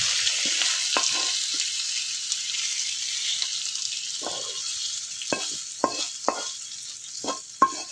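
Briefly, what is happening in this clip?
Stir-fried bitter gourd sizzling in a black non-stick wok.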